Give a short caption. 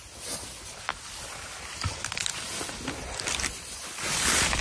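Tall dry grass rustling and crackling.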